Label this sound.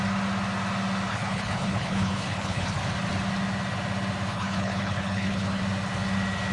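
tractor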